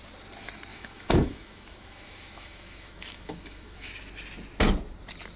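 Two solid thuds from a 2018 Ford Fiesta hatchback being shut: a door closing about a second in, then the tailgate closing about three and a half seconds later.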